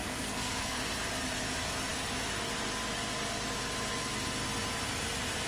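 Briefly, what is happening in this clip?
Large sawmill band saw ripping lengthwise through a long teak log: a loud, steady mix of motor hum and the rasp of the blade in wood.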